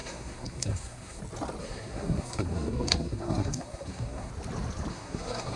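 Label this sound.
wind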